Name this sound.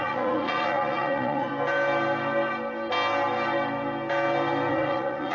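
church bell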